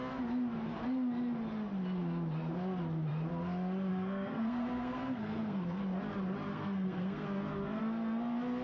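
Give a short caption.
Race-prepared Peugeot 106 engine at high revs, heard from inside the cabin. The engine note climbs and drops again and again as the car accelerates, lifts off and changes gear between the slalom gates.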